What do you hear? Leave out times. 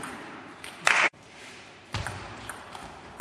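Celluloid table tennis ball being struck by rackets and bouncing on the table in a rally: a string of sharp, irregular clicks.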